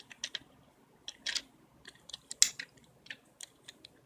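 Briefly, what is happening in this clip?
Plastic fidget cube being clicked and fiddled in the hand: a scatter of short, sharp clicks from its buttons and switches.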